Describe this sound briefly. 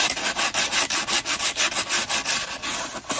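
Scraping and rubbing along the split seam of a Kamaka ukulele's wooden body, clearing out old glue.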